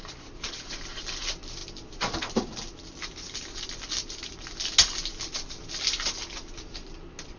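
A foil trading-card pack wrapper crinkling and tearing as it is opened by hand, with irregular crackles and a sharp snap about halfway through.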